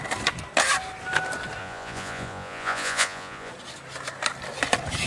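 Skateboard on concrete: sharp clacks of the tail popping and the wheels landing about a second in, around three seconds and several close together near the end, with wheel noise rolling between them.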